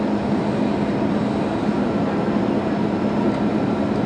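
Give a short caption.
Jet airliner cabin noise from a seat by the wing, during the descent on approach: engine and airflow noise held steady, with a constant low hum underneath.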